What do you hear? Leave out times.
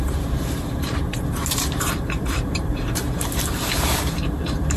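A person biting into and chewing a crispy fried chicken sandwich, with small irregular crunches of the breading. A steady low rumble runs underneath.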